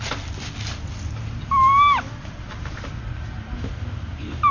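Infant macaque giving two clear, steady-pitched coo calls: the first about two seconds in, ending in a quick drop in pitch, the second starting near the end.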